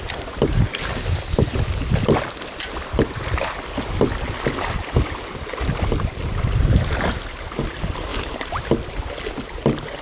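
Wind buffeting the microphone and small waves slapping against a kayak's hull, with scattered short knocks and taps.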